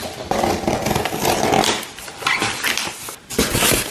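A large cardboard shipping carton being handled and opened by hand: rustling and scraping of cardboard flaps and plastic wrapping, with several sharp clicks and knocks, the last few close together near the end.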